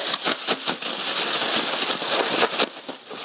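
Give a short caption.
Clear plastic bag crinkling and rustling as zucchini slices are shaken inside it with flour to coat them.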